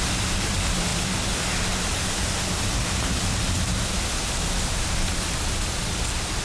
Cut Throat Lane, County Durham, UK - Underneath Sycamore Tree on Cut Throat Lane
Recording stood underneath large Sycamore Tree on Cut Throat Lane in County Durham. Wood Pigeon, Crows, insects and wind in leaves. Sounds of farm nearby. Recorded using Sony PCM-M10